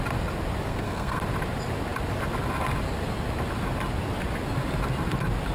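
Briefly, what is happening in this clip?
Chipmunks shucking corn: scattered small clicks, taps and crackles as kernels are pulled and gnawed.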